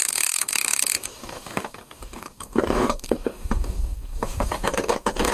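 Fishing reel being cranked, its gears whirring with a fast ticking, stopping abruptly about a second in. Quieter irregular rustling and handling noise follows.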